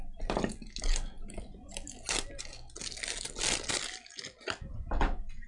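Clear plastic packaging crinkling and tearing as it is handled close to the microphone, with a run of sharp clicks and rustles. The densest crinkling comes from about two and a half to three and a half seconds in.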